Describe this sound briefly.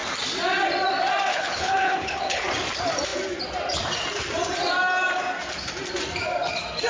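Basketball being dribbled on a sports-hall floor, bouncing repeatedly, with voices in the hall.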